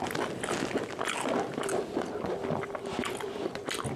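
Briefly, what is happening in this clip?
Close-miked eating: bites into crisp deep-fried chops and battered fritters.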